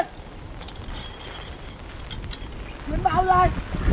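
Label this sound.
wind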